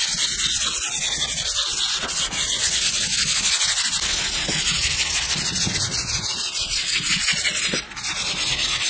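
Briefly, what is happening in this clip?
Hand sanding: 220-grit sandpaper on a sanding block rubbing back and forth over polyurethane primer on a Volkswagen Amarok tailgate, a steady scratchy hiss.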